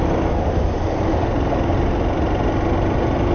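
Motorcycle ridden along a wet road, heard from the rider's helmet camera: the engine running at a steady pace under a constant rush of wind and tyre noise.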